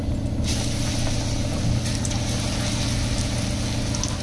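Besan-battered cauliflower pakoras sizzling as they deep-fry in hot oil in an iron kadhai. The steady sizzle starts about half a second in, as the battered pieces go into the oil, over a low hum.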